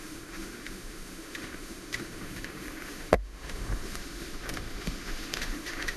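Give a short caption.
Land yacht running fast over hard beach sand: wind rushing past and the wheels rumbling with a steady hum, and scattered clicks and rattles from the frame.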